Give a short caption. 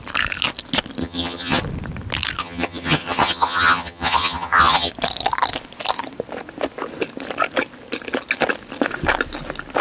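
A person chewing and biting food close to the microphones: a continuous run of irregular crunchy bites and wet mouth clicks and smacks.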